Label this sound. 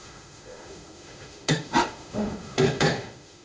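cooking pot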